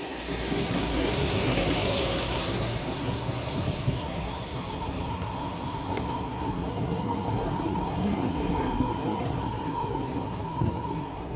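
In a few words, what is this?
vehicle engine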